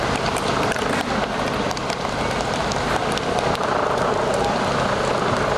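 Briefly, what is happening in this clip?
Steady outdoor street noise at a riot-police line: a continuous rumble and hiss with scattered small clicks and knocks.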